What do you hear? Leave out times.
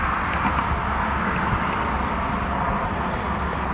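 Steady outdoor ambience: a continuous low rumble under a wide hiss, with no distinct calls or events.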